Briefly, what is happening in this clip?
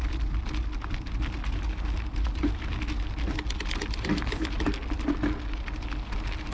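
Mountain bike's knobby tyres crunching over loose gravel on a bumpy surface, with many small clicks and rattles from stones and the bike, and a steady low rumble.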